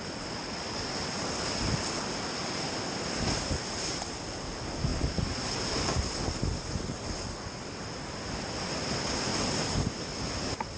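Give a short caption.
Loud rushing whitewater of a steep river rapid, heard close up from a kayak, with irregular surges of splashing.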